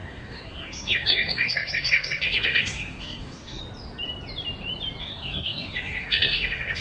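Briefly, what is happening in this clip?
Songbird singing.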